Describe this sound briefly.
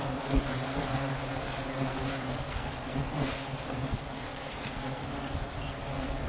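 A colony of giant honeybees (Apis dorsata) buzzing, a steady low hum of many wings.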